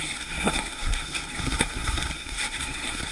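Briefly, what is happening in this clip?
Mountain bike descending a rough dirt and rock trail at speed: uneven rumble of the tyres and wind on the rider's camera, broken by frequent sharp knocks and rattles as the bike hits rocks and roots.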